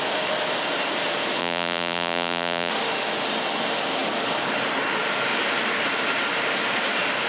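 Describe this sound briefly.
Automatic A4 paper roll-to-sheet cutting and ream-wrapping machine running: a loud, steady machine noise.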